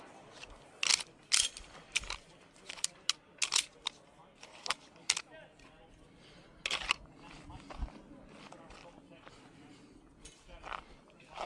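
Pistol gunfire from another stage at a USPSA match, a string of sharp, irregular shots that are clustered in the first half and spaced out later, fainter than the voices around them.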